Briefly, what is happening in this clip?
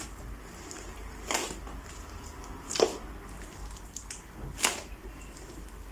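Crunchy slime packed with small beads being squeezed and kneaded by hand, giving irregular sharp crackles and pops with softer squishing between them.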